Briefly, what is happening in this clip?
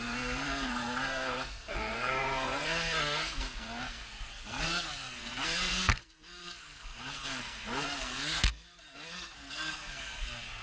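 Dirt bike engine revving up and down repeatedly as the bike is ridden hard, the pitch climbing and dropping with each burst of throttle and gear change.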